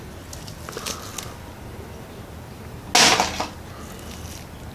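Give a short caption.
Close-miked eating sounds: soft chewing and small clicks.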